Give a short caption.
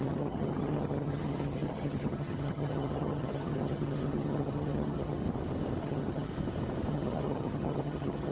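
Motorcycle engine running at a steady riding speed, with wind buffeting the microphone throughout.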